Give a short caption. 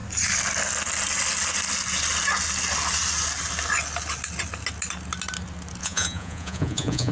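Hot oil tempering (mustard seeds, cumin, onion and curry leaves) sizzling as it is poured into cooked horse gram dal.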